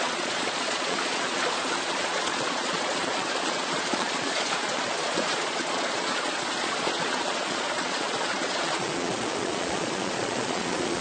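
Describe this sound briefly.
Shallow river running over rocks, a steady rushing of water.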